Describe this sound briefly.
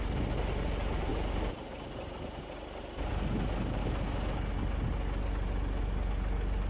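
Diesel donkey engine of a jet vac tanker running steadily.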